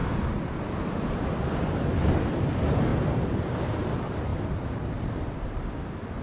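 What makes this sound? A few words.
ocean waves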